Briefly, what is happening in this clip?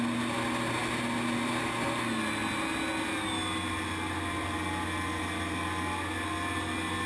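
RC model Piper J3 Cub's motor and propeller running steadily in flight, with wind rush over the plane.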